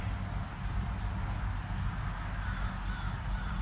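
A steady low mechanical hum in the background, with a few faint bird calls, mostly in the second half.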